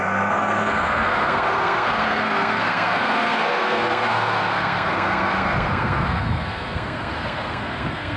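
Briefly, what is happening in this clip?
Diesel engines of single-deck buses running and driving past close by, with surrounding road traffic, in several short recordings joined by abrupt cuts.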